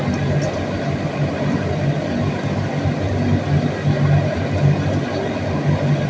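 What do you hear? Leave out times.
Steady low hum over background noise, swelling and fading irregularly.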